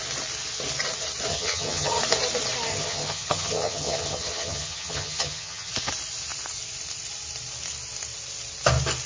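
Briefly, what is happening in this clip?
Green chilli, ginger and garlic paste sizzling in hot oil in a metal pan while a perforated steel spoon stirs and scrapes it.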